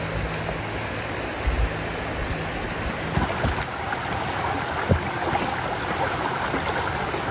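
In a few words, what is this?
stream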